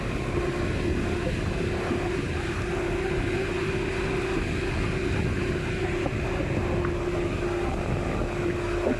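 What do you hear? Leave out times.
Engine of a motorised outrigger boat running steadily under way: a constant drone with one steady humming pitch, over a rush of wind and water.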